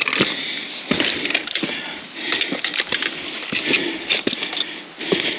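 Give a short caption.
Footsteps over loose slate rubble, an irregular run of crunches, scrapes and sharp clacks of flat stones knocking together.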